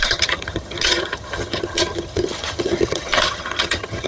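Scattered sharp clicks and taps of hard plastic as the safety lanyard key is fitted to its post and the start controls of a Bombardier Sea-Doo GTX jet ski are worked. No starter motor turns and no engine catches: the freshly refitted battery gives no sign of life.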